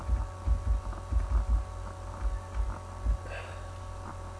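Steady low electrical hum from the recording setup, with soft, irregular low thumps of keys being pressed on a computer keyboard, bunched in the first three and a half seconds.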